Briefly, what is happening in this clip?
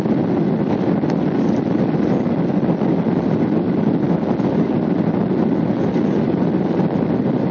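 Jet airliner's engines and cabin noise heard from a seat over the wing: a loud, steady rumble that holds level and pitch throughout.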